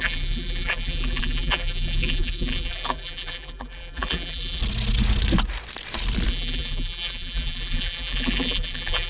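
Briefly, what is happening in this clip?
Sandpaper rubbed by hand over a filler-coated wooden casting pattern, in stretches of quick scratchy strokes with short pauses between them.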